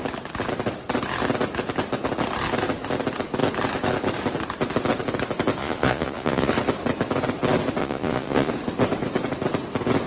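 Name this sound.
firecrackers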